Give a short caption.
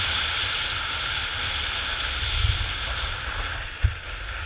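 Drift trike running fast downhill on asphalt: wind buffeting the microphone and a steady hiss of the wheels rolling on the road.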